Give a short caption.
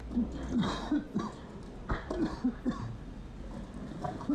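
A person coughing hard in three short fits in air thick with dust and smoke from an anti-tank weapon fired inside the room.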